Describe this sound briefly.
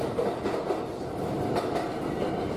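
Kōnan Railway Ōwani Line electric train running, heard from inside the car: steady wheel-and-rail running noise with intermittent clicks as the wheels cross rail joints.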